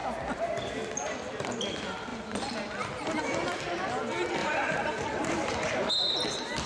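Indoor youth football in a sports hall: shouting voices echo around the hall while the ball is kicked and bounces on the hard floor, with brief high-pitched squeaks scattered through.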